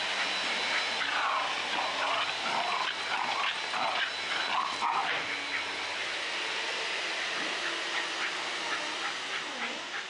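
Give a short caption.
Small terrier-type dog giving short bursts of excited whines and yips while playing ball, eager for the ball to be thrown.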